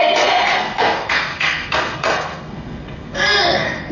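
Hand clapping in an even beat, about three claps a second for some two seconds, with a voice held at the start. A short vocal sound follows near the end.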